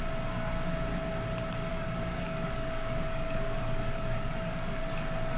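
A handful of faint computer mouse clicks, spaced irregularly, over a steady hiss and constant hum from the recording setup.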